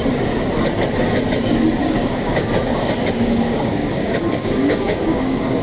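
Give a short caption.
N700A Shinkansen train pulling into a station platform: a steady rumble of wheels on rail with a run of clicks as the cars pass over the track.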